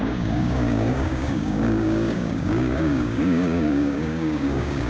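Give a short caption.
KTM 350 XC-F dirt bike engine under race load, its pitch rising and falling again and again as the throttle is opened and closed and gears change. It comes through a helmet-mounted camera with heavy wind and rush noise.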